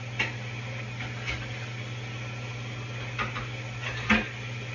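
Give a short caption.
Metal spoon clinking against a glass mixing bowl while stirring seafood boil.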